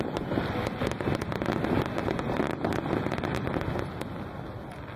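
Rapid barrage of aerial firework shells bursting: many sharp bangs and crackles in quick succession, thinning out near the end with one last loud bang.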